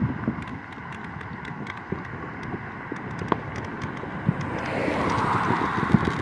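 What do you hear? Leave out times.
Distant fireworks popping and banging at irregular intervals, with cars passing on the street.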